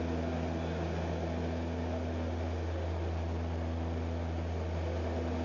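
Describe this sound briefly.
Propeller aircraft engine droning steadily in flight, heard from inside the cabin.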